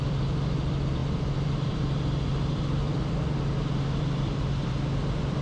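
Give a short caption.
Helicopter running steadily in flight: a constant low drone with a faint high whine above it.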